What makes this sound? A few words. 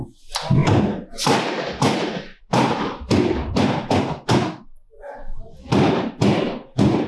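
knocking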